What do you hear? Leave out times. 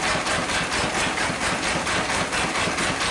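Chainsaw cutting into a mahogany log, its engine pitch rising and falling under load.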